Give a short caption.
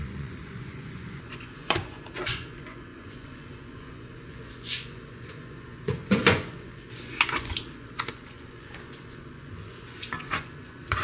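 A spatula knocking and scraping against an enamelled cast-iron pot while mashing blocks of wet tofu.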